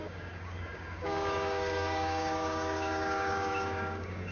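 Multi-chime train horn: a brief toot, then a long, loud blast of about three seconds starting about a second in, sounding several pitches at once as a chord. A steady low rumble runs underneath.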